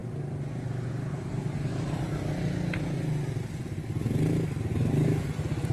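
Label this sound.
motorcycle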